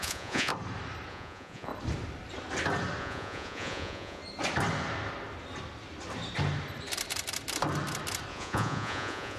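Squash rally in a large hall: the ball cracked off rackets and thudding against the court walls every second or two, with quick clusters of sharper clicks, echoing off the hall.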